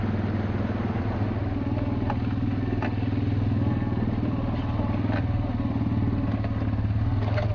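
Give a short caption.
Engine of a small off-road vehicle running steadily at an even pitch as it drives along a rough dirt track.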